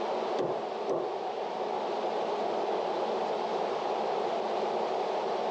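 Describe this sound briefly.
Hammer blows on a wooden wall stud.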